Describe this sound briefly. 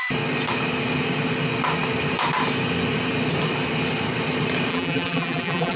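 Sounds of kitchen work: scattered clicks and taps of plastic cups, trays and pastries being handled.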